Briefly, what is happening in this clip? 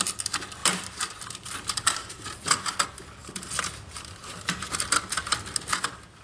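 Small clicks and rustles of fingers working a flat ribbon cable and thin wires out of the plastic clips on a Brother HL-1110 laser printer's laser unit.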